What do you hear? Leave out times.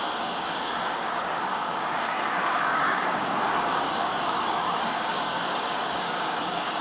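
Steady roadside traffic noise.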